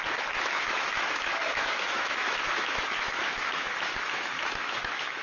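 Audience clapping, gradually dying away near the end.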